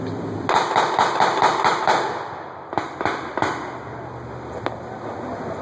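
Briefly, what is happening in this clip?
Blank gunfire from a reenacted firefight: a rapid string of about seven shots.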